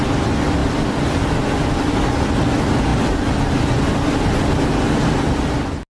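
A steady, loud droning noise with a low hum, which stops abruptly about five and a half seconds in.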